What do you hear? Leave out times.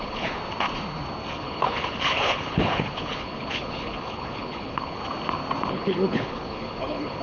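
Tennis ball struck by rackets in a doubles rally on clay.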